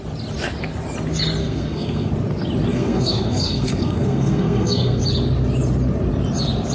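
A motor vehicle's engine hum growing gradually louder as it approaches, with small birds chirping now and then.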